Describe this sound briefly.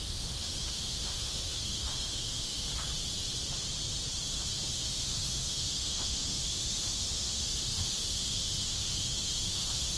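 A steady high-pitched drone of summer insects.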